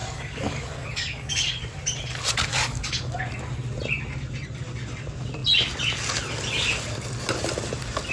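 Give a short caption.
Intermittent rustling and scraping as an Indian spectacled cobra slides into a pipe that leads to a cloth bag, with a few sharp clicks. A steady low hum runs underneath.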